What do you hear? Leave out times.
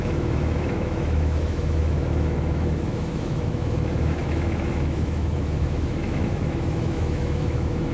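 Passenger boat's engine running steadily under way with a low drone, with water rushing past the hull and wind on the microphone.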